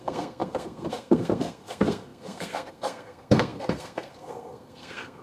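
A large 3D-printed plastic bumper being lifted and shifted against a car body: a run of knocks, taps and scraping, the loudest knocks about a second and a half and three seconds in.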